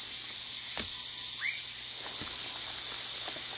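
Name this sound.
frog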